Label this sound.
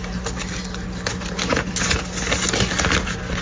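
paper money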